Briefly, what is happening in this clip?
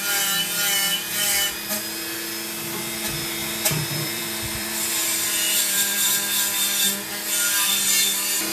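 Handheld Dremel-type rotary tool running at speed with a steady whine, its small bit scrubbing rust off a steel clock frame with a gritty hiss.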